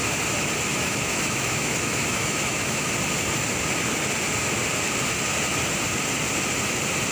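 Fast, turbulent white water rushing steadily past a concrete river bank, an even, unbroken rush of water.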